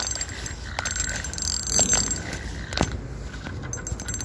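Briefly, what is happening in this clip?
Fishing reel ratcheting in spells of fast, fine clicks with a high ringing edge, over a steady low rumble. A carp is being played and is swirling at the surface.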